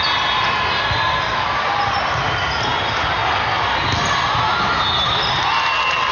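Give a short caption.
Din of a large volleyball hall: volleyballs being hit and bouncing, mixed with the chatter and shouts of many players and spectators on several courts.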